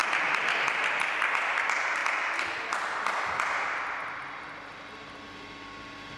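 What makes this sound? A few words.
applause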